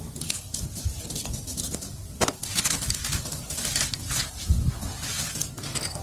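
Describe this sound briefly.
Dry, grey, gritty clumps crushed and crumbling in bare hands: a dense crackle of small crunches as grains pour off.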